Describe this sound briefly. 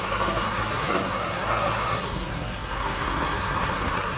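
John Deere 310SE backhoe loader's turbocharged four-cylinder diesel engine running, its note rising and falling as the loader and backhoe hydraulics are worked.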